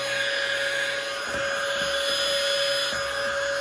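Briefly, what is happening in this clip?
Cordless handheld vacuum cleaner starting up with a rising whine, running steadily while it sucks up drilling debris from around the track.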